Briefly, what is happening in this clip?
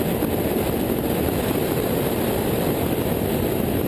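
Onboard sound of a Westfield clubman racer with a Honda S2000 four-cylinder engine at racing speed, mostly wind rush over the open cockpit.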